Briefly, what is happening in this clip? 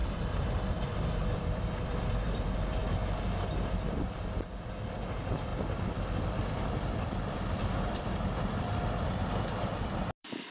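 A railway rotary snowplow running through deep snow, a dense, deep rumble.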